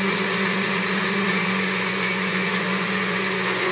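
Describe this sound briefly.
Countertop electric blender running steadily, blending peaches and yogurt into a smoothie.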